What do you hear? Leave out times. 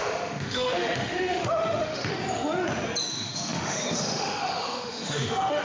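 A basketball dribbled and bouncing on a gym floor during play, with sharp thuds scattered throughout, among players' indistinct shouts and calls echoing in a large gymnasium.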